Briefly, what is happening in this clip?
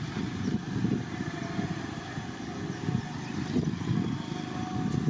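Wind buffeting the microphone: a low, uneven rumble that swells and fades in gusts.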